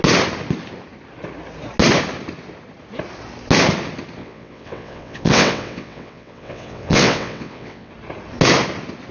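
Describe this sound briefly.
Aerial fireworks bursting one after another.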